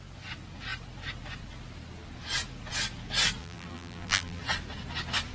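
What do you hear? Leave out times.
A flat paintbrush stroking oil onto a sanded wooden beam.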